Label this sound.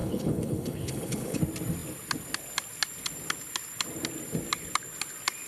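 knife chopping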